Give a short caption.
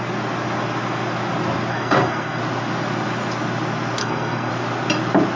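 Kitchen knife knocking and tapping against a plastic cutting board while a cuttlefish is cut and peeled: a few sharp knocks.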